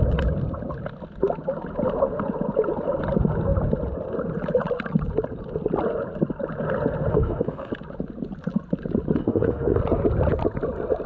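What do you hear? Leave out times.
Muffled water gurgling and sloshing around a camera held underwater, with scattered small clicks and knocks and slow swells in loudness.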